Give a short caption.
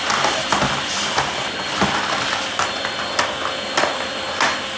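Small portable vacuum cleaner running steadily with a constant whine, its hose being worked over the floor, with scattered clicks and knocks throughout.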